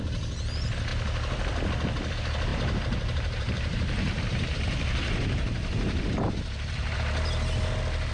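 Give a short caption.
JCB 8016 mini excavator's diesel engine running steadily as the machine tracks across the yard, with a few short clanks now and then.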